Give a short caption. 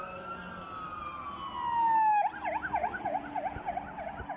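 Fire engine's siren wailing.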